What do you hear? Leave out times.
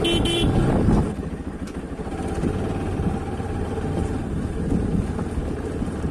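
Bajaj Pulsar RS200's single-cylinder engine running while the bike is ridden.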